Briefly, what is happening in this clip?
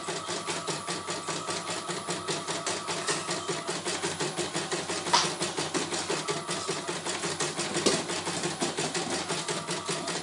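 CNY E900 computerised embroidery machine stitching steadily, its needle going in a fast, even rhythm.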